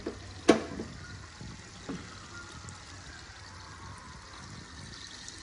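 Hot desi ghee sizzling softly in a pot just off the heat, still bubbling, with a sharp click about half a second in and a couple of fainter ticks.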